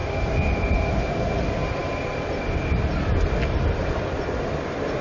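Jet engines of a Boeing 787-8 airliner rolling out just after touchdown, heard as a steady deep rumble with a faint high whine that fades about halfway through.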